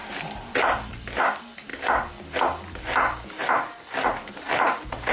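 Chef's knife slicing a red onion on a wooden cutting board: about nine even strokes, roughly two a second, starting about half a second in.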